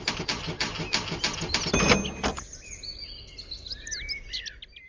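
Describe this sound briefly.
Birds calling: short chirps and whistles.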